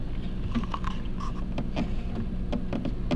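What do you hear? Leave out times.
Scattered light clicks and taps of hands handling a ribbed plastic pump hose against a coco-fiber vivarium background, over a steady low hum.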